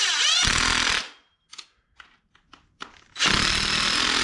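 Cordless impact driver hammering Torx screws into the plastic housing of an Echo 2511 chainsaw. Two runs of about a second each: one at the start, another starting about three seconds in, with small clicks in between.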